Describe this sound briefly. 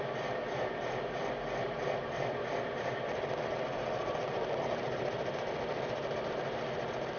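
Steinel SH4 horizontal milling machine running at slow spindle speed, its cutter head milling a 3 mm cut across a round metal bar.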